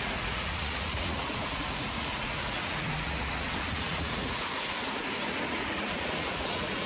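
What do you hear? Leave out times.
Heavy rain falling steadily.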